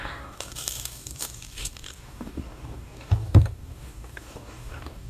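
Close-miked eating: a person chewing and crunching Chick-fil-A food, with many small wet mouth clicks. A brief, loud, low thump comes a little past halfway.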